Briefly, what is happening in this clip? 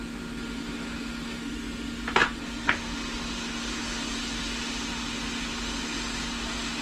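Hot-air rework station gun blowing steadily: a fan hum with an even rush of hot air, used to heat a shorted capacitor off a circuit board.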